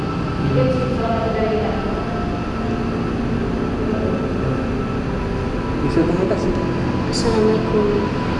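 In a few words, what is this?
drone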